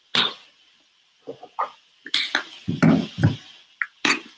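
Plastic paint bottles being handled and set down on a countertop: a knock near the start, then a cluster of knocks and clunks a little past the middle, and one more near the end.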